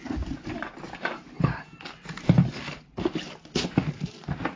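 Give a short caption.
Cardboard toy boxes and crumpled packing paper being shifted about inside a cardboard shipping box: irregular rustling with frequent light knocks and clicks.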